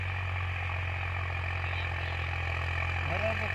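Tractor engine running steadily under load, pulling a rotavator through a field, a continuous low drone with a rushing noise above it. A man's voice starts near the end.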